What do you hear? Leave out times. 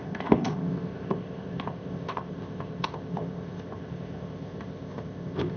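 Plastic mesh grill being worked off a vacuum cleaner's motor housing and set down on a wooden table: scattered small clicks and plastic rattles.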